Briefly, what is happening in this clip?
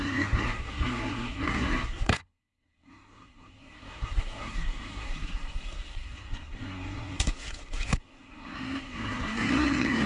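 Enduro dirt bike engine, close up, revving up and falling off again and again as it is ridden hard over a rough dirt track, with clatter from the bike over the bumps.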